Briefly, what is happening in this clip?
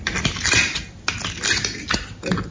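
Thin plastic ice-cube tray and plastic slime box being flexed and handled while slime is pressed and pulled out of them.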